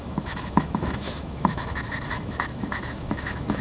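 Pencil writing on lined notebook paper: faint, short strokes at an uneven pace.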